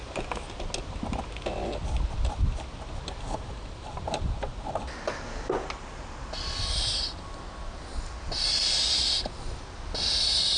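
Mityvac MV7201 fluid extractor's hand vacuum pump being stroked: three breathy whooshes of air, about two seconds apart, as the tank is pumped down to draw engine oil up the dipstick tube. Before them come faint clicks and rustles of the hose being handled and one sharp click.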